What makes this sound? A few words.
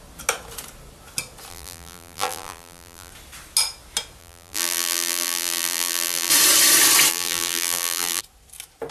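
water tap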